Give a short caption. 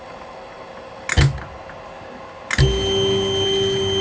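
A sharp click.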